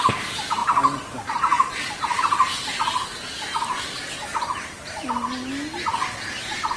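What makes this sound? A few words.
bird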